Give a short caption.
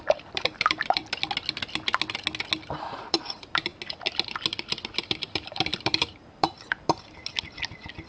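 A metal utensil briskly beating runny pumpkin pie filling in a ceramic bowl: fast, rapid clinks against the bowl, in several spells broken by short pauses.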